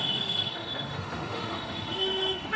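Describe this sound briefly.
Vehicle horns honking.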